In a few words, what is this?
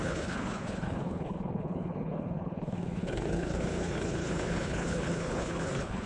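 engine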